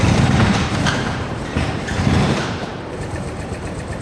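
Rover 75 being shaken on a squeak-and-rattle test rig: two loud low rumbles in the first three seconds, with a short knock about a second in, then a quieter steady hum.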